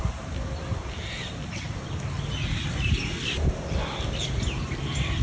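A flock of common mynas chirping and calling while feeding on a lawn: scattered short, high chirps through the whole stretch, over a steady low background rumble.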